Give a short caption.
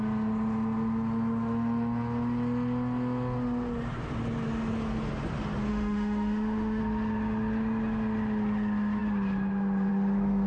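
Race car engine heard from inside the car, running hard.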